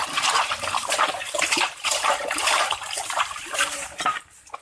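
Soapy water splashing and sloshing in a plastic tub as a hand scoops and rubs water over an Asian palm civet being washed, in quick irregular splashes. A single sharp knock sounds about four seconds in, after which the splashing dies down.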